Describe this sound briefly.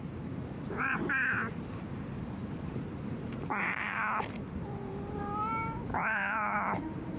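Ginger cat meowing repeatedly.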